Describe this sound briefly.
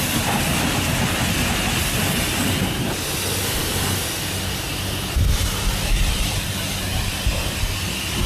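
Self-service car wash jet.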